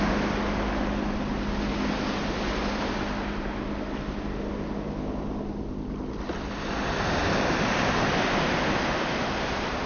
Taitung County, Taiwan - Waves and helicopters
The weather is very hot, Sound of the waves, Waves and helicopters
Zoom H6 XY +NT4